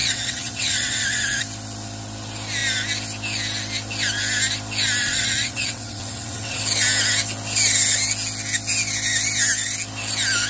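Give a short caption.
Podiatry nail drill with a rotary burr grinding down a thick fungal toenail. A steady motor hum runs underneath a high whine that comes and goes in short repeated spells and wavers in pitch as the burr presses on the nail and lifts off.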